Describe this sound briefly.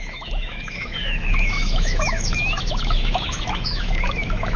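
Several birds singing and chirping over the sound of shallow river water.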